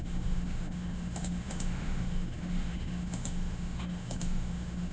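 Several faint computer mouse clicks, some in quick pairs, repeatedly clicking the button that re-shuffles a list, over a low steady electrical hum.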